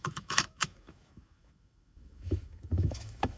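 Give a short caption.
Scattered clicks and short knocks of handling inside a car interior.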